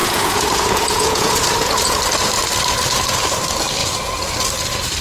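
Ubco 2x2 electric motorcycle with its front and rear hub motors riding along a gravel dirt road: a faint steady motor whine over crackling tyre and gravel noise, easing off gradually.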